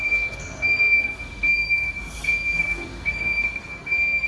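Tractor reversing alarm beeping: a high, steady tone broken by short gaps a little more than once a second.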